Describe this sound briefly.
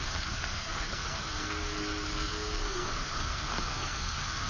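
Cola poured from a glass bottle over ice in a plastic cup, the carbonated soda fizzing with a steady hiss that grows a little louder as the cup fills.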